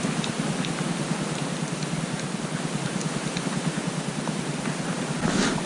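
A hunter's footsteps over dry grass and rocks on a steep slope, with small scattered ticks of brush and stones and a louder scuff about five and a half seconds in, over a steady low rumble.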